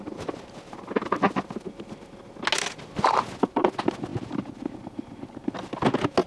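Screwdriver backing out the side-panel screws of a compact tabletop dishwasher, then the side panel being worked loose and slid off: irregular clicks, scrapes and short rattles, the loudest clusters about three seconds in and near the end.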